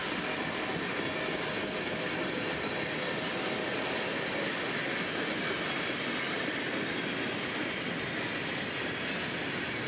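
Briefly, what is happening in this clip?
Freight cars of a manifest train rolling past: a steady rumble of steel wheels on rail with scattered clacks.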